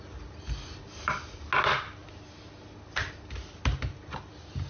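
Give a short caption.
Scattered knocks and light clatter of utensils on a kitchen work surface while flatbread dough is rolled out.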